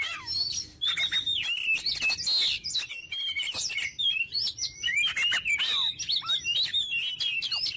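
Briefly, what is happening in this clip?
Male oriental magpie-robin singing non-stop: a loud, rapid stream of varied whistles and chirps mixed with harsh crackling, clicking notes, the busy 'konslet' style that kacer keepers prize.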